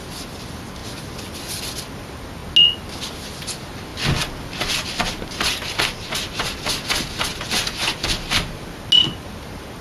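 A paintbrush clinks against a glass water jar with a brief ringing tone, once about two and a half seconds in and again near the end. In between, a run of quick brush strokes rubs on paper, two or three a second.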